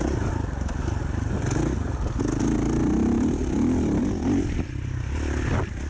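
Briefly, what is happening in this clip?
Dirt bike engine running under load, revving up and down with the throttle and dropping off briefly a few times, with knocks and rattles from the bike over rough ground.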